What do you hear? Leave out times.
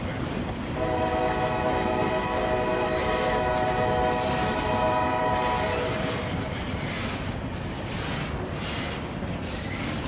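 Loaded flatcars of a long freight train rolling past, the wheels steadily rumbling and clicking over the rail joints. The multi-chime air horn of the lead locomotive, an EMD SD70M, sounds from up the line: four blasts, the last the longest.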